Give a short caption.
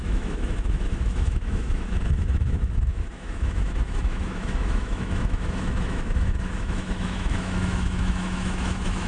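Kubota DC-70 rice combine harvester running steadily under load, its diesel engine and threshing works droning as it cuts and threshes rice.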